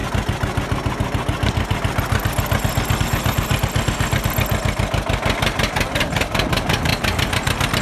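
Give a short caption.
John Deere B's two-cylinder engine popping steadily as the tractor drives along.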